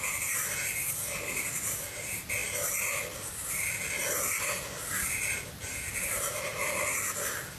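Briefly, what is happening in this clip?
Pen scratching quickly back and forth on paper, faint, as a small circle is scribbled in.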